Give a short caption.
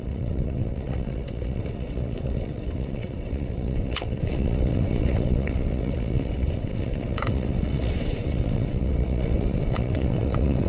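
Mountain bike rolling fast down a rough dirt trail: a steady low rumble of tyres and wind on the helmet microphone, with sharp clicks and rattles from the bike over bumps.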